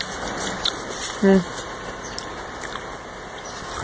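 Chewing a juicy fresh tomato close to the microphone: soft, wet mouth clicks over a faint background hiss, with a short hummed 'mm' of enjoyment about one and a half seconds in.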